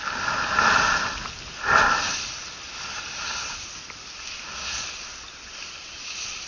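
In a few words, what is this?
fishing reel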